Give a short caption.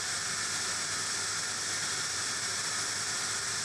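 Steady, loud hiss of television static (white noise), bright and high with an unchanging level, over a faint low hum.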